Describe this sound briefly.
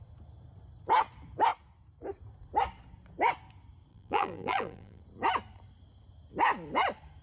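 A dog barking.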